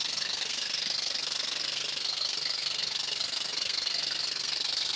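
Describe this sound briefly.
Outrigger bangka's inboard engine running steadily at cruising speed, with water rushing along the hull.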